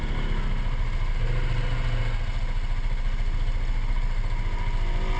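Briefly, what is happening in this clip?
ATV engine idling steadily, a low even hum.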